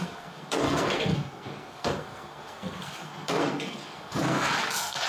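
Three short scuffling thumps from a balloon-balancing game, one about a second in and two near the end: a rubber balloon being batted by hand while plastic balls are handled.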